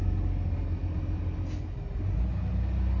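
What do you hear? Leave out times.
Truck engine running with a steady low rumble.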